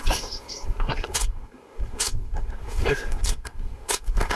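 Scattered light clicks and knocks of plywood parts and tools being handled and set in place on a workbench.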